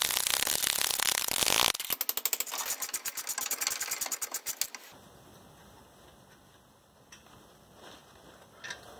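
Ratchet wrench running in the 14 mm caliper bolts on a rear disc brake: a rapid, dense ratcheting at first, then a fast, even run of clicks that stops about four and a half seconds in, followed by a few faint handling clicks.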